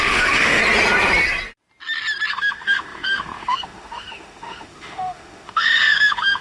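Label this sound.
cormorant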